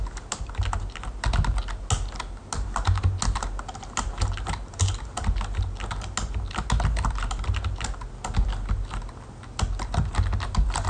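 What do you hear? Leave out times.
Typing on a computer keyboard: irregular runs of keystroke clicks with short pauses between them.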